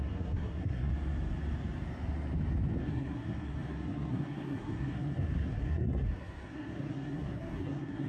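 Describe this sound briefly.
2016 Volvo ECR88D compact excavator's diesel engine running steadily while the boom, arm and bucket are worked on the hydraulics. The engine note swells loudly several times, briefly, as the hydraulics take load.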